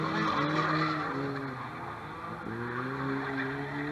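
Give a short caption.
Stock car engines racing around the oval track, their pitch rising and falling as they accelerate and lift off.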